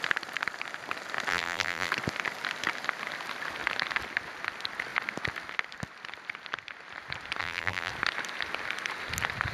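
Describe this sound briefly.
Steady rain falling on a mountain lake and its stony, grassy shore.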